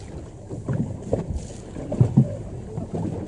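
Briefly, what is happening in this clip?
Choppy sea water slapping and knocking against the hull of a rigid inflatable boat drifting on the swell, with wind on the microphone. The slaps come irregularly.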